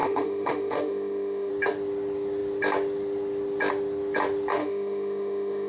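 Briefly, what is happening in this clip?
End-of-life Philips TLD 18W/33 T8 fluorescent tube failing to stay lit: irregular sharp clicks, sometimes in quick clusters, as the lamp circuit keeps restarting the worn tube. The clicks sound over a steady ballast hum.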